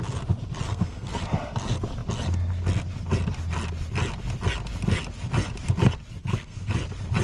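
A plastic trim cover on a car's power seat being pried and worked off: a run of irregular clicks, knocks and scrapes, with a brief low hum about two and a half seconds in.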